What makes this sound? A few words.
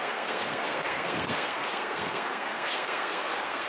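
body on mats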